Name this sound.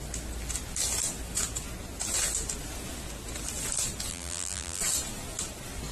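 Rubik's cube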